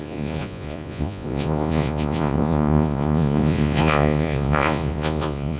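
Low rumbling noise with scattered knocks and rustles as a body-worn action camera is bumped against clothing.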